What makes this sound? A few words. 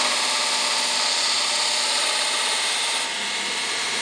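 belt sander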